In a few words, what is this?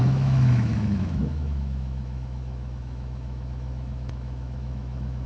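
car engine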